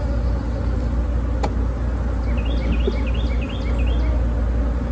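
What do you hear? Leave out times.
Honeybee colony buzzing steadily around an opened brood box, the hum of agitated, defensive bees.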